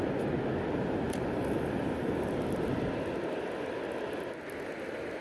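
Steady rushing of water pouring through a dam's three open gates, a constant rumble of outflow. A faint click about one and a half seconds in.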